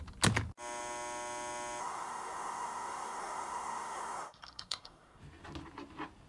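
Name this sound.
computer keyboard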